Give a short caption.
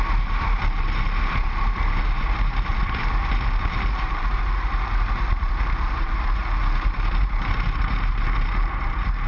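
Great Lakes 2T-1A-2 biplane's Lycoming four-cylinder engine and propeller running in a steady rumble, with air rushing past the aircraft-mounted microphone. The rush of air grows weaker as the biplane rolls along the runway and slows.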